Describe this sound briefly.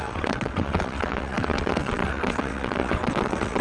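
New Year's Eve fireworks going off without a break.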